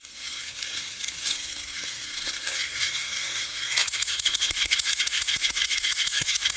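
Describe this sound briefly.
Battery-powered Plarail toy trains running on plastic track: the small gear motors make a rattling, clicking whir, broken by a couple of sudden cuts.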